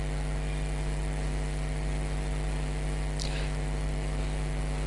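Steady electrical mains hum, a low buzz with a stack of overtones, with a short faint high swish about three and a half seconds in.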